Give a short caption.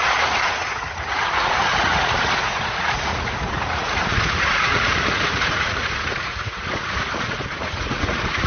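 Wind rumbling on the microphone while skiing at speed.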